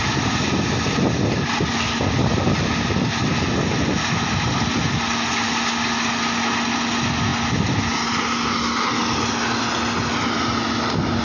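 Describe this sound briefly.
Maize thresher running under load as cobs are fed up its elevator into the threshing drum: a dense, steady mechanical clatter of cobs being shelled.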